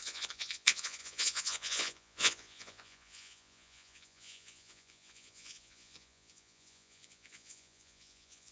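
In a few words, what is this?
plastic bag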